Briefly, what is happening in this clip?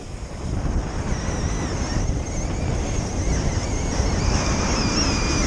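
Wind buffeting the microphone of a camera sliding downhill, over a continuous hiss and scrape of edges on packed, tracked snow.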